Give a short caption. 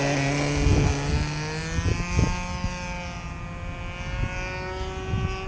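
Evolution 60 two-stroke glow engine on an RC model airplane running at high throttle.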